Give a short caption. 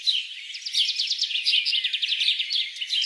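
Many small songbirds chirping, whistling and trilling over one another in a continuous chorus.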